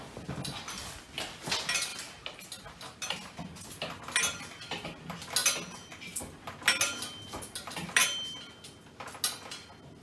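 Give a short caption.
Dishes in an overhead drying rack and hanging kitchen utensils clinking and rattling as an earthquake shakes the room.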